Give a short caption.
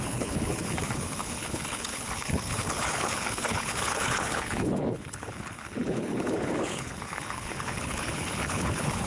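Mountain bike rolling fast down a rough dirt trail: wind rushing over the bike-mounted camera's microphone along with tyre and frame rattle from the ground.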